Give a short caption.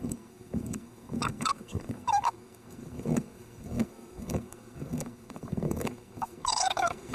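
Kitchen knife slicing isaki fillets into sashimi on a plastic cutting board: a string of soft, irregular taps and scrapes of the blade against the board.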